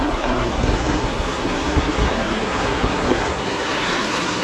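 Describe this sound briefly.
Fast river water rushing steadily over rocks in a riffle, with wind buffeting the microphone now and then as low rumbles.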